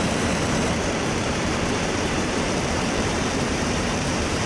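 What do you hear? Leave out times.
Steady cabin noise inside a C-17 Globemaster III in flight: its four turbofan engines and the rush of air past the open paratroop door blend into one even, unbroken noise.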